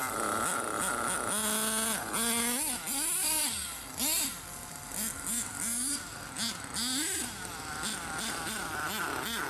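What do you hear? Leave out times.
HPI Savage RC monster truck's small nitro two-stroke engine running under the throttle as the truck is driven, revving up and down over and over in rising and falling whines. The engine is still cold and only slowly warming up.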